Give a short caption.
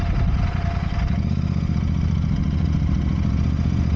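Royal Enfield motorcycle engine running while riding.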